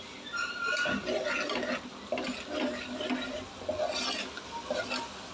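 A steel spoon stirs and scrapes thick masala paste around an aluminium pressure cooker, making irregular clinks and scrapes of metal on metal, with a brief squeaky scrape about a second in. The spice masala sizzles as it fries in oil.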